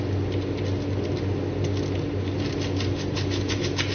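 A paper sachet of powdered vanilla crinkling and being tapped out over a mixing bowl, with rapid soft ticks that thicken in the second half. A steady low hum runs underneath.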